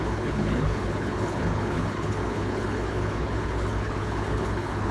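Steady low hum and even hiss of room noise, with no distinct event.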